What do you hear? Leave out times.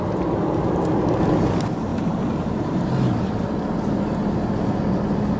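Steady road noise inside a moving car's cabin: engine and tyres running on asphalt.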